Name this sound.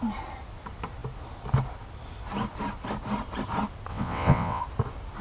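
knife cutting plastic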